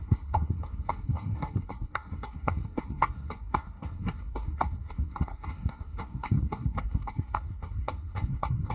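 A horse's hooves clip-clopping on a paved lane in a steady, even rhythm, about four to five hoof falls a second.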